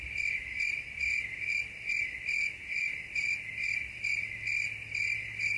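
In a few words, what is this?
chirp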